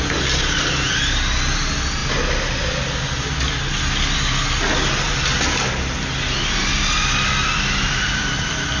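Several Tamiya radio-controlled cars lapping on concrete: the high whine of their electric motors and gears rising and falling as they speed up and brake, over tyre noise, with a few sharp knocks.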